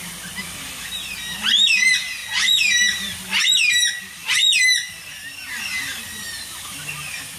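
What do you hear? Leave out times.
Carnaby's black-cockatoos calling: scattered short wailing calls.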